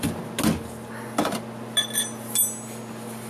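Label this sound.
hand tool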